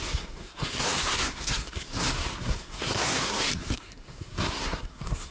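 Footsteps crunching through deep snow in an even walking rhythm, about one step a second.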